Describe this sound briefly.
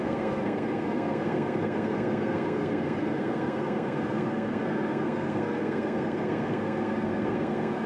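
Case IH Quadtrac 580 tractor's diesel engine running steadily under load while pulling a 16-row strip-till bar, with a steady hum made of several tones.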